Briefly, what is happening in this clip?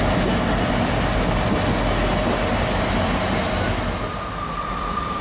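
A GBRf Class 60 diesel locomotive's engine rumbling heavily as it hauls a freight train past.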